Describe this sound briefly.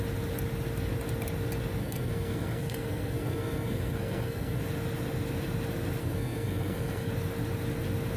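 Steady machinery hum with a constant mid-pitched whine, typical of running rooftop refrigeration and air-conditioning equipment.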